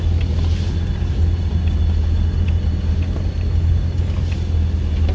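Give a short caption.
Off-road vehicle driving on a trail: a steady low engine and road rumble, with a few faint clicks and knocks.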